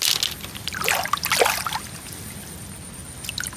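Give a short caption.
Hands digging in mud under shallow river water for clams.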